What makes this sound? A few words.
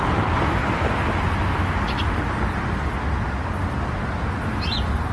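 traffic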